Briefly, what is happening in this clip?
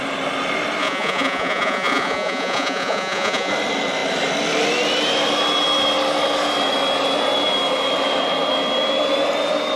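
Radio-controlled model dump truck's electric drive motor and gearbox whining steadily.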